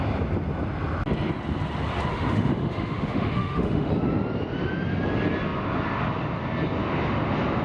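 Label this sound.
jet engine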